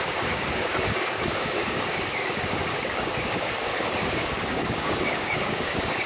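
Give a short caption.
A steady rushing noise with an uneven, fluttering low rumble, typical of wind buffeting the microphone.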